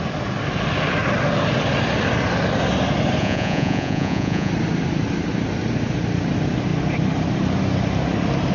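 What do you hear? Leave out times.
Road traffic.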